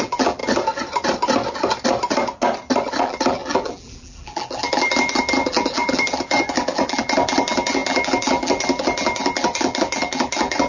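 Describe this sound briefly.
Wire whisk beating coffee powder, sugar and water into a thick foam in a glass bowl.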